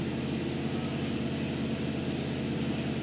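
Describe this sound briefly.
The 1976 Chevy C65 log truck's engine running at a steady speed, driving the hydraulics of its truck-mounted log loader.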